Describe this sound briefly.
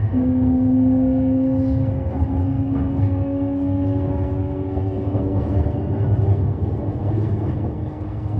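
E233 series 3000 electric commuter train running, wheels rumbling on the rails.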